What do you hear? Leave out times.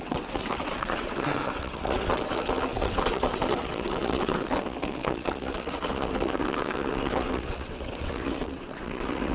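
Mountain bike riding a rough dirt trail: a continuous rush of tyre noise over the trail surface, with frequent knocks and rattles from the bike over bumps and stones.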